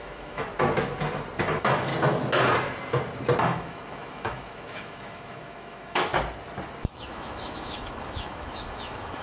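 Knocks and clanks of a metal baking tray sliding onto the oven rack and the oven door being handled, the loudest about two and a half seconds in. About seven seconds in this cuts to birds chirping outdoors.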